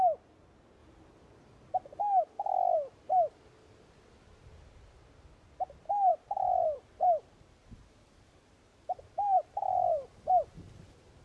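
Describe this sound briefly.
Spotted dove cooing.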